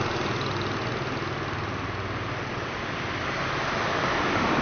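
Kawasaki Zephyr 1100's air-cooled inline-four engine idling steadily through an M-TEC Chukyo short-pipe muffler.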